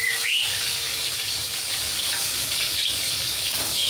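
Tilapia frying in a wok of hot oil, a steady high sizzle, with a bird chirping briefly about half a second in and again near three seconds.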